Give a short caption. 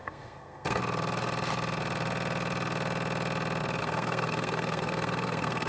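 Jura S8 super-automatic espresso machine's pump humming steadily while brewing a ristretto.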